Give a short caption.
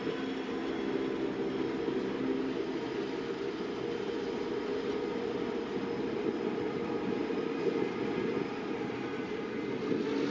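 Diesel-hauled container freight train passing close by.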